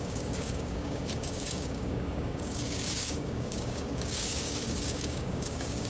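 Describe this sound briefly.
Clear plastic wrap crinkling and rustling as it is pulled off a cordless phone base, in a few bursts.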